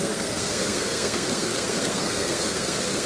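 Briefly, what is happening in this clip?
Waterfall with several cascades pouring into a pool: a steady, unbroken rush of falling water.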